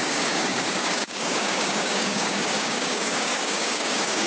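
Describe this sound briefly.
Heavy rain pouring onto a wet street and its puddles, a dense, steady hiss of splashing drops.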